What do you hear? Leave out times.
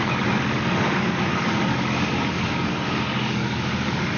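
Sonalika DI-50 RX tractor's diesel engine running steadily as the tractor drives through wet paddy-field mud.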